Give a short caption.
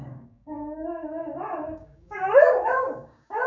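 Dog barking over and over in quick volleys of three to five barks.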